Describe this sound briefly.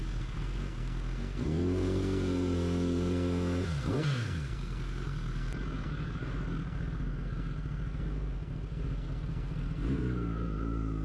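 Kawasaki ZX-10R's inline-four engine idling steadily.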